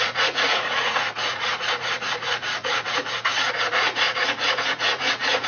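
Hand-held diamond sharpening paddle rubbed quickly back and forth along the steel cutting edge of a guillotine paper cutter, an even rasp of about five strokes a second. The edge is being honed flat to work out chips in it.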